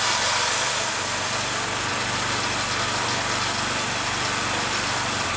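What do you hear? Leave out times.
McCulloch ride-on lawn mower's engine running steadily.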